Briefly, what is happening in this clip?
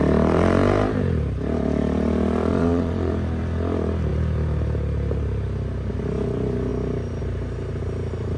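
Husqvarna Svartpilen 401's single-cylinder engine running through slow traffic, its pitch rising and falling with the throttle.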